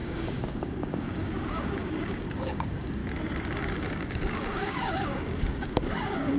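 Fishing reel being cranked steadily: a continuous mechanical gear whir as the line is wound in.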